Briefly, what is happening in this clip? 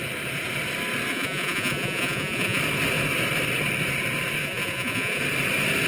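Motorcycle riding at speed, heard from on board: a steady rush of wind over the microphone with the engine running underneath, its pitch rising a couple of times.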